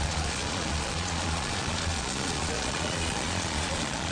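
Steady frying hiss of a huge batch of chowmein noodles on a large street-stall pan, with a low rumble underneath.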